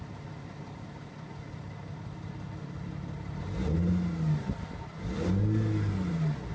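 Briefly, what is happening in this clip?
Audi A7 3.0 TDI V6 turbodiesel through an aftermarket MG Motorsport exhaust.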